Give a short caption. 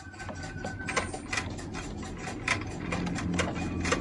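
Racing pigeons' feet and the loft trap making irregular sharp clicks and taps as the birds walk across the felt roof and push through the trap into the loft, with a low hum underneath.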